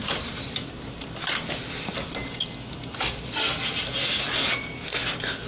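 Hands working the plastic push-pin fasteners of an Intel stock CPU cooler into the motherboard holes: scattered small clicks and scrapes as a stubborn pin is pressed down to snap into place.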